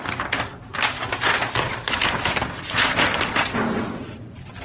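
A large folded paper instruction sheet rustling and crackling in irregular bursts as it is unfolded by hand.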